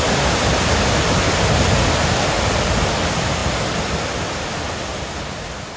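Mountain stream rushing and splashing over boulders in small cascades, a steady full rush of water that fades away gradually over the second half.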